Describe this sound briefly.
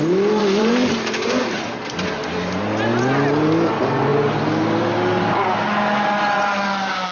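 Audi R8 LMS race car's V10 engine revving as the car pulls away, its pitch rising in several steps through the gears.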